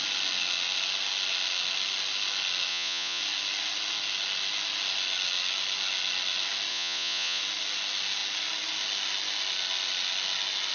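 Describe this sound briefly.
K'nex ball machine running: its plastic gears and lift mechanism whir and ratchet steadily.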